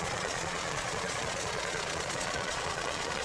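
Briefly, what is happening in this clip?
Vintage farm tractor engines running at low speed as the tractors drive past.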